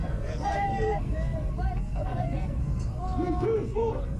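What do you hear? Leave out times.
Several indistinct voices of players and spectators calling and chattering at a baseball field, over a steady low rumble.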